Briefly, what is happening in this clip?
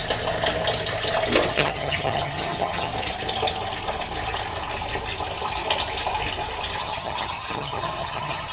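Water running and splashing into a kitchen sink as hair is rinsed with water poured from a plastic cup.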